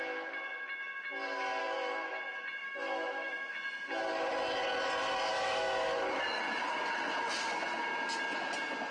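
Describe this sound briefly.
Freight locomotive's air horn sounding several long blasts as the train nears the grade crossing. The horn gives way to the loud, steady rush and clatter of a double-stack intermodal freight train rolling past on the rails.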